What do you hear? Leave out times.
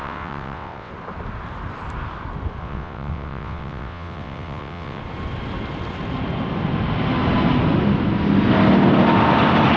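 Qantas Airbus A380's four Rolls-Royce Trent 900 turbofans at takeoff thrust as the jet lifts off and passes.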